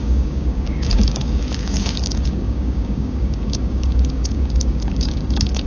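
A plastic drink bottle crinkles as it is handled for about a second and a half, starting about half a second in, followed by scattered light clicks, over a faint low hum.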